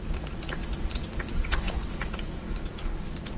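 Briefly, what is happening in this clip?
A dog chewing a treat: irregular small crunching clicks.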